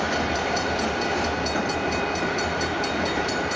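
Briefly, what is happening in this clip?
Santa Fe diesel-hauled freight train passing close by: the locomotives' engines hum beneath steady wheel and rail noise as the lead units give way to rolling tank cars.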